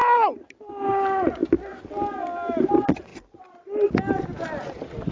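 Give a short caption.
Soldiers shouting over one another, strained and unintelligible, during a firefight. Three single sharp gunshots crack through.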